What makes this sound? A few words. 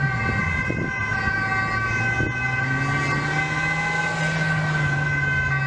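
emergency siren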